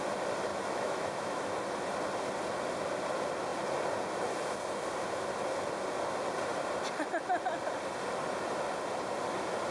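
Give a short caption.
Steady rush of water from a sheet-wave surf machine, its pumped water sheet pouring up and over the padded slope.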